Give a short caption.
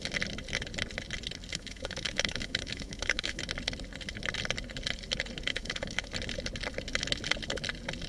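Steady underwater crackling: a dense, unbroken patter of fine clicks, picked up by a camera submerged in its waterproof case, with a few sharper ticks here and there.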